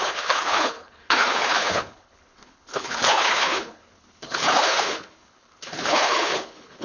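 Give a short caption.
Repeated scraping strokes of a notched trowel spreading thinset mortar, each stroke separated by a short pause.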